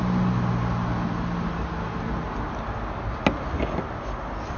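Low, steady engine hum of a nearby motor vehicle over outdoor background hiss, fading away about halfway through. One sharp click comes about three and a half seconds in.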